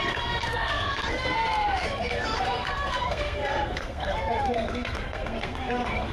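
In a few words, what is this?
crowd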